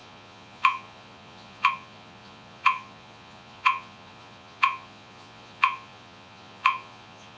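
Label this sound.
metronome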